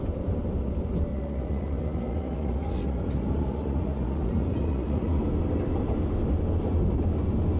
Moritzplatz Untergrund
Der Zugverkehr auf der Linie 8 ist zur Zeit unregelmäßig. Das Leben ist unregelmäßig.